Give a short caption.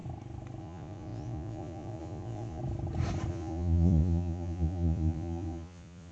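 Asian elephant rumbling.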